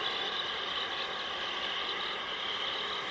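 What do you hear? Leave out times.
Steady drone of marine diesel engines working, with several whining tones that slowly drift in pitch. This is typical of harbour tugs pushing a large container ship in to berth.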